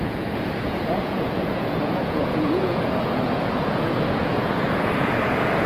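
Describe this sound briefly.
River rapids rushing over boulders.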